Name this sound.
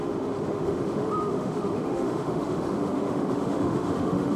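steam train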